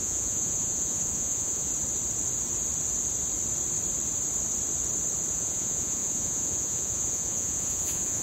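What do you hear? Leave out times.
Steady, unbroken high-pitched insect chorus in summer fields and woods.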